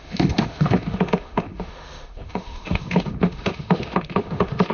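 A run of irregular knocks and taps, a few each second, some with a short low ring.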